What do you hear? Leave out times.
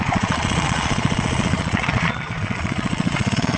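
Minibike's Honda GX160 single-cylinder four-stroke engine running under load while riding.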